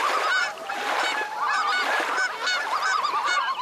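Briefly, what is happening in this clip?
A flock of waterbirds calling without pause, many overlapping calls in quick rapid series, with a few longer single notes among them.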